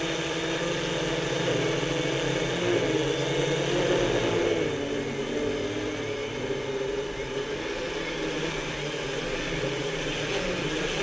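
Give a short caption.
Electric motors and propellers of a multirotor drone, heard from the camera on board.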